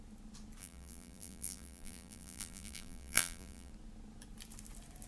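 Knife blade slitting and scratching at the plastic shrink-wrap on a CD digipak: faint scattered scratches and clicks, with one sharper click about three and a half seconds in.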